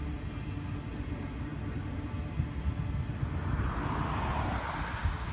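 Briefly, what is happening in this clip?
Double-stack container well cars rolling past on the rails with a steady low rumble.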